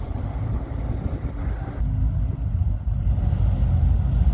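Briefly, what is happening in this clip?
Classic car engines running as rally cars move off, over a low rumble of wind on the microphone.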